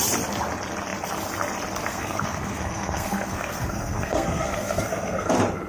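Dry fish curry bubbling at a boil in a steel pan, a steady hiss with many small pops. Near the end come two sharp metallic clinks about a second apart as a steel plate is set on the pan as a lid.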